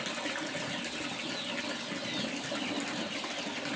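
A flock of young country (Nati) chickens chirping and peeping all together: a steady, dense chatter of many short falling calls.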